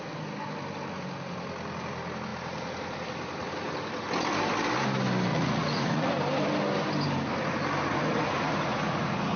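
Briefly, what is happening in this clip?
Diesel engine of an MB Trac 65/70 forestry tractor driving at low speed.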